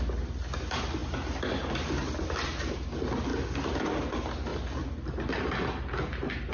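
Handling and rummaging noise close to the microphone: irregular light knocks, taps and rustles as someone searches for a hair comb, with fabric brushing near the phone.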